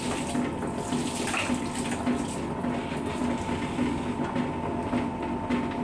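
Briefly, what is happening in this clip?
Electric dough-mixing machine running, its motor humming steadily while the paddle churns wet minced-chicken dim sum filling.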